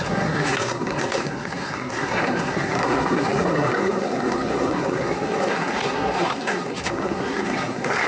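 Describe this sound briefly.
Skateboard rolling on hard ground: a steady wheel rumble broken by sharp clacks of the board striking the ground.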